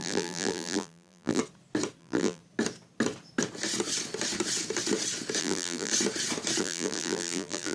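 A wooden stick stirs thick black paint in a metal paint can, scraping against the tin's side and bottom. About half a second in, the stirring breaks into a run of about six short, sharp strokes, roughly two a second. Steady scraping stirring then resumes.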